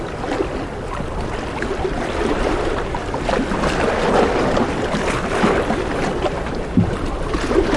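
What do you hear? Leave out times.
Small sea waves lapping and washing against the waterfront.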